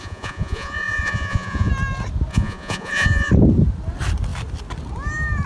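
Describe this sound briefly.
A tabby-and-white cat meowing repeatedly: about five meows, some long and drawn out, some short.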